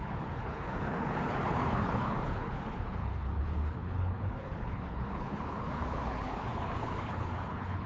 W Colorado Ave, Colorado Springs, CO, USA - Michael Garman Museum - former Pikes Peak Bank of Commerce
Zoom H4n Pro, dead cat used.